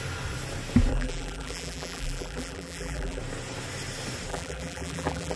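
Rustling and crinkling of a foil emergency blanket being handled on a stage floor, with a single low thud about half a second in.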